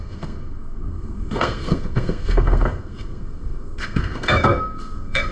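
Kitchen utensils being handled at a mixing bowl: soft scraping and knocks as a measuring cup is used over the bowl, then a few short ringing clinks, like a metal measuring cup or spoon tapped against the bowl or counter, twice in the second half.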